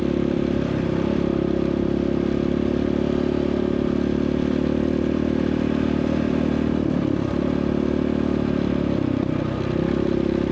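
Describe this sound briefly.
Dirt bike engine running steadily under way.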